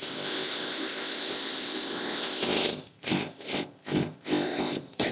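Cordless drill spinning a 2-1/4-inch hole saw through a truck bed's spray-in bedliner and sheet metal. It runs steadily for about three seconds, then in a string of short bursts.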